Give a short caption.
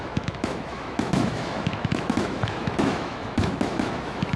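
Fireworks going off.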